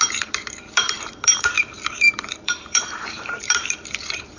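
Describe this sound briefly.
Metal fork stirring thick ketchup and mayonnaise in a glass bowl, clinking and scraping against the glass.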